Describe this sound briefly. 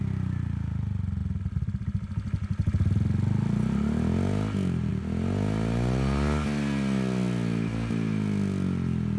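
Honda Vario 150 scooter's single-cylinder four-stroke engine running through an aftermarket Balera racing exhaust with a stainless steel silencer packed with glass wool.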